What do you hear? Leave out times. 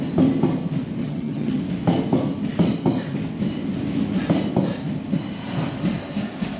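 Passenger train moving through the station, its wheels clicking over rail joints.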